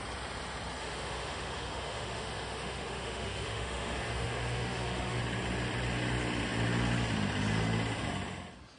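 Tractor engine running with a steady hum that grows louder over the middle of the stretch, over a constant wash of background noise; it all cuts off abruptly about eight and a half seconds in.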